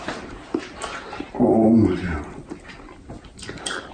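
A man's short wordless moan, made with his mouth closed, about halfway through, as he chews a mouthful of habanero-spiced aguachile. A few small clicks of chewing come before and after it.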